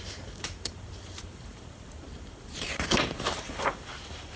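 A picture book's paper page being turned: a short papery rustle and swish about three seconds in, after a few faint taps.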